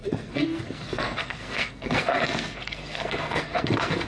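A new MacBook Pro's box and packaging being handled and opened: irregular rustling, scraping and light knocks, the loudest knock about four seconds in.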